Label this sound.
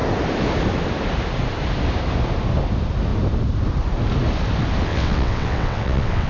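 ocean waves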